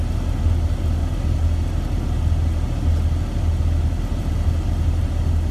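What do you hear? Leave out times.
Jeep engine running at a low, steady pitch as the Jeep crawls up a steep rock climb.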